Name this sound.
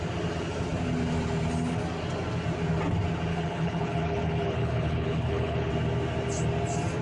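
excavator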